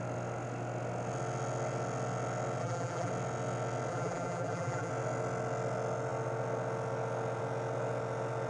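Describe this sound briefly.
Precision Matthews PM-949TV vertical milling machine with its 3-horsepower variable-speed head running steadily, with a motor hum and whine. A 3-inch carbide-insert face mill takes a light cleanup cut across an aluminum block under power feed.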